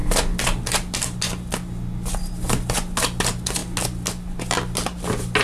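A deck of tarot cards being shuffled by hand: a quick run of card snaps, about five a second, with a brief lull about one and a half seconds in.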